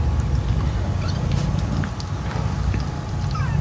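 Three-week-old kittens mewing: a few short, high-pitched mews, the last one falling in pitch near the end, among light clicks.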